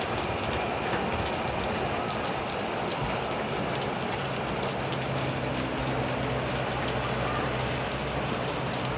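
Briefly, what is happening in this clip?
Heavy rain pouring steadily onto tiled and metal roofs.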